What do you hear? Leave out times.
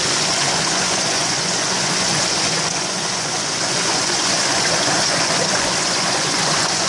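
Steady rush of water splashing into a koi pond, churning the surface into bubbles and foam.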